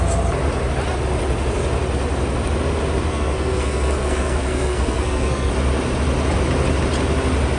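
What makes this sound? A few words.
bulldozer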